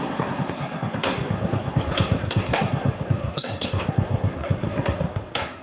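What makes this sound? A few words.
motorcycle engine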